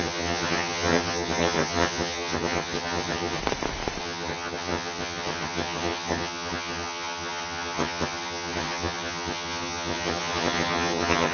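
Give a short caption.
Heavy rain falling steadily on a wet paved road and the grass and trees beside it: a dense hiss of countless drops spattering.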